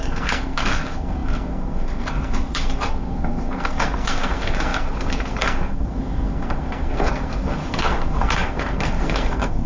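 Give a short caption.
Clear plastic freezer bag crinkling and rustling as vegetables are handled into it: many small, irregular, faint crackles.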